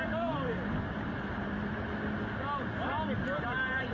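Water rushing over a low weir, with people's voices rising and falling above it at the start and again near the end, and a steady low hum underneath.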